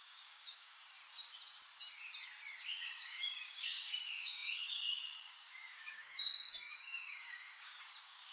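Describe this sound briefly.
Birds chirping and singing in separate bursts of high, short calls and quick trills.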